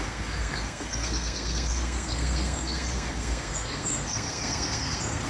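Small birds chirping, with two quick trills of rapidly repeated high notes, over a steady outdoor hiss and a low rumble that stops about three seconds in.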